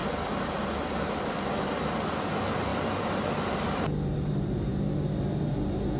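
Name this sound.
aircraft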